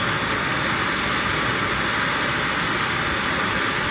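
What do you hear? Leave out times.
Handheld Bernzomatic gas torch burning with a steady roar, heating rusted, seized brake dust shield screws on a steel steering spindle to free them.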